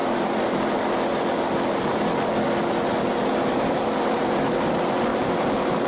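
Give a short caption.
Phatmoto hybrid motorized bike, with a 48 V rear electric hub motor, riding along the road.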